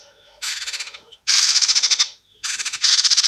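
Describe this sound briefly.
Nestling songbirds giving loud, raspy begging calls.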